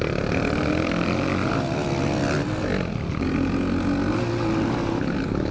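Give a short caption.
Dirt bike engines of a group of Crossfire riders running and revving while climbing uphill, the engine note rising and falling repeatedly with the throttle.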